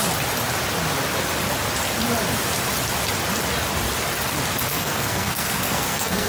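Steady rain falling, an even hiss with a few faint patters, and a low thump near the end.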